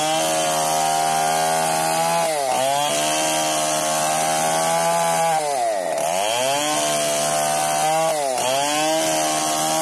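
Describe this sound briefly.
Two-stroke chainsaw ripping a gmelina log lengthwise, running at high revs under load.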